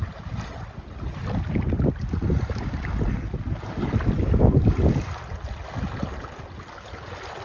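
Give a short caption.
Wind buffeting the microphone in irregular gusts over the steady rush of a shallow river.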